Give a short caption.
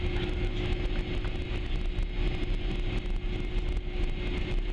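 Boeing 767-300ER engines running at taxi power, heard inside the cabin as a steady hum and rumble with a constant low tone.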